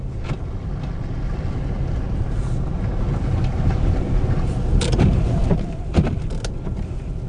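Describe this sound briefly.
Blizzard wind buffeting the glass in a steady low rumble.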